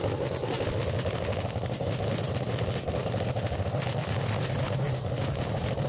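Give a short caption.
Small gas engine of lawn equipment running steadily under load.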